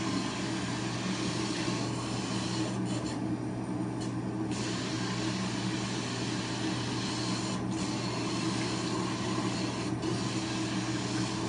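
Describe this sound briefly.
Tap water running steadily while hair is rinsed out under it, thinning briefly a few times.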